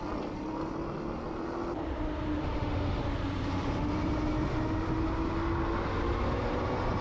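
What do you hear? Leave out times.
Strong wind buffeting the microphone while riding an electric bike, with a wavering motor whine over the rumble.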